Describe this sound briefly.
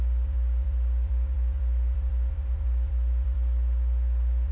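Steady low electrical hum, with a few fainter steady tones above it.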